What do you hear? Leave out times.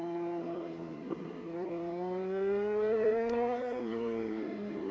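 BMW S1000RR's inline-four engine running at speed, its exhaust note rising and falling with the throttle and briefly breaking a few times.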